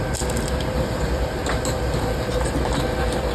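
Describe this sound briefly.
A steady hum with a few faint steady tones in it, with several light clicks and taps scattered through.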